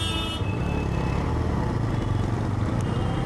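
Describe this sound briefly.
Vehicle horns on a road.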